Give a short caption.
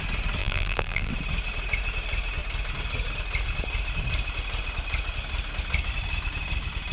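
Engine of a small, heavily loaded cargo truck running at low revs, a steady low rumble. A thin, steady high-pitched tone runs above it.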